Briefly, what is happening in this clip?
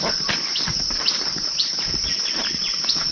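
Forest ambience: a steady high-pitched insect drone with birds chirping now and then, and footsteps crunching and brushing through undergrowth.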